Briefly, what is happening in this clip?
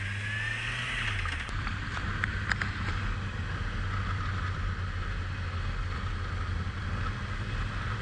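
Motorcycle engine running while riding, with a steady low engine note.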